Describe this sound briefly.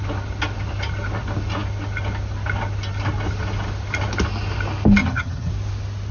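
Hotpoint WMFUG 942 front-loading washing machine's drum turning a wet wash load, with a low steady hum and many small irregular clicks from the tumbling.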